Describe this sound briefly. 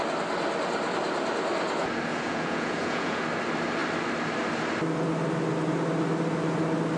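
Fish-paste forming machine running steadily: a continuous mechanical hum and whirr.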